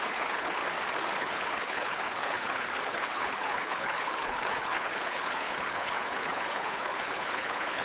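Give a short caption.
A large theatre audience applauding steadily, many hands clapping together.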